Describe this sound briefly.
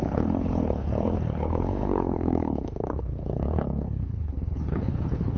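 Off-road motorcycle engine rising and falling in pitch as the throttle is opened and closed.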